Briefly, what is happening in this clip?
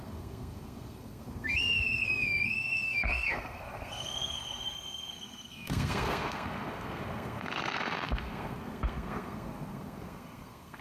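Aerial fireworks display.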